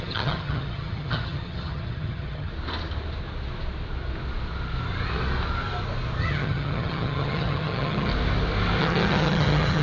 代天府, Jincheng Township - in front of the temple
in front of the temple, Traffic Sound